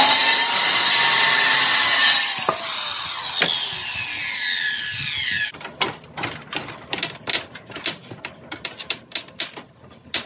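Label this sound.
circular saw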